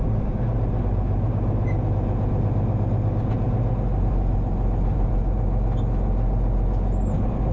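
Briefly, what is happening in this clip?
Heavy farm-vehicle diesel engine running steadily under way.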